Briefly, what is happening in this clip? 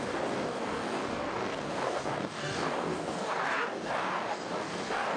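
Snowmobile engine running on a downhill ride over snow, mixed with wind rushing over the microphone.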